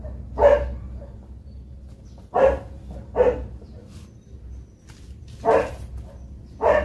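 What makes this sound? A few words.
dog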